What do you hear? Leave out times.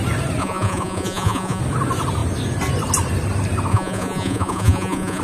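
Birds calling repeatedly in the background.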